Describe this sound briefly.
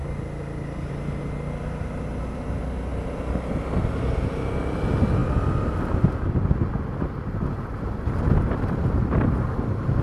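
Suzuki V-Strom motorcycle's V-twin engine running under way, with wind rush on the helmet microphone.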